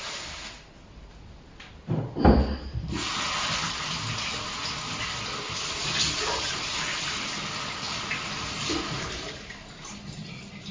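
Kitchen tap running into a stainless-steel sink as raw chicken legs are rinsed under it. The water stops briefly, there is a thump about two seconds in, then the water runs steadily again and eases off near the end.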